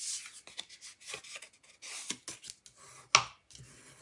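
Bone folder rubbed along the folds of cardstock to crease them: a series of short, dry paper-scraping strokes, with sharp taps about halfway through and near the end.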